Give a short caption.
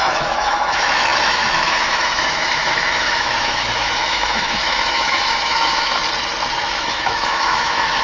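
A slab of pork shoulder and crushed garlic frying in hot oil in a nonstick pan.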